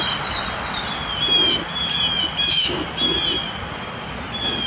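Wild birds calling: a run of short, falling chirps about twice a second through the middle, with fainter, lower calls underneath.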